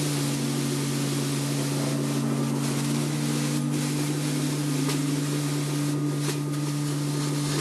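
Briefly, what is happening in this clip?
Scania P410 XT truck's 13-litre inline-six diesel engine idling steadily, a constant low hum with a steady hiss over it.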